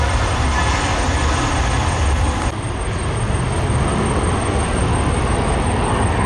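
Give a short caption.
Airbus A320 jet engines at takeoff thrust during the takeoff roll and climb-out.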